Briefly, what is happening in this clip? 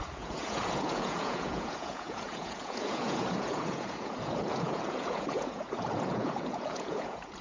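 Rushing, uneven wash of water and wind noise that swells and fades throughout, typical of riding in an open boat on a river.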